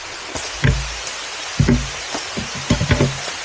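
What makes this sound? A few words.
footsteps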